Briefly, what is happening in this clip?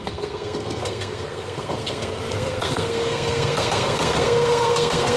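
La Malle de Bois tourist train passing on an electrified line: a motor whine rising in pitch as it approaches.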